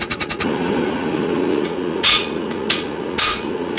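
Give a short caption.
Hand hammer forging a red-hot knife blade made from an old file on an anvil, hammering in the bevels and a distal taper.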